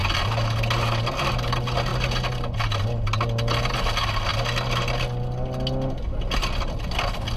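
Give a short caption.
Rally car at speed on a gravel stage, heard from inside the cabin: the engine pulls hard, its note rising and dropping several times, over a constant clatter of gravel and stones against the underbody.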